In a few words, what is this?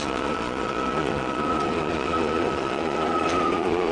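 tractor engine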